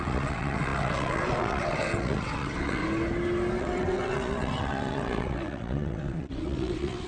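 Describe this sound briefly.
Drift cars running on the track: a dense roar of engines and tyres.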